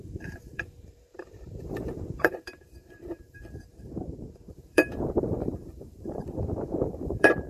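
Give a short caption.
Hand scraping and sanding of oxidised metal parts of a well submersible pump to clean off corrosion.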